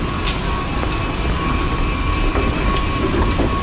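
A train running: a steady low rumble with a faint steady whine above it and a few light clicks.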